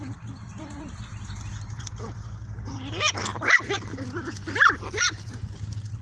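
Puppies barking in play: a run of sharp, high-pitched yapping barks from about two and a half seconds in, four of them loudest.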